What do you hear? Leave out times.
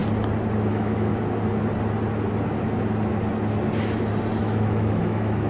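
Hydraulic passenger elevator riding, its machinery giving a steady low hum.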